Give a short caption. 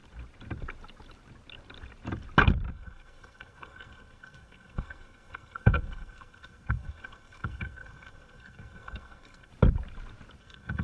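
Kayak paddle strokes.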